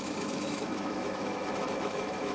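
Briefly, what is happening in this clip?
Small bench drill press running at high speed with a steady motor hum and whine, a centre drill cutting countersunk holes into steel sheet.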